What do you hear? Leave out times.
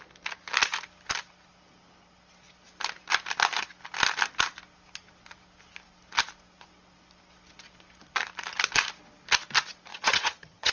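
A 3x3 Rubik's cube being turned at speed in a solve.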